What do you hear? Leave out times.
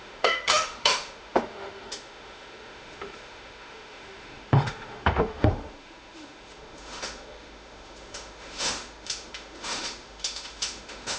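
Kitchenware being put away: pots, pans, utensils and storage containers clinking and knocking against each other and the counter in irregular clusters.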